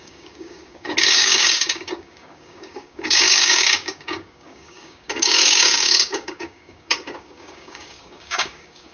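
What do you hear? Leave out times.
Ratchet wrench tightening the bolts of a metal motor-mount bracket on a boat's jack plate, clicking in short runs.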